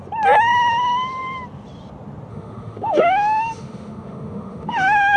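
A puppy stuck in tar whining in distress: three long, high cries about two seconds apart, each rising and then holding its pitch, the first the longest.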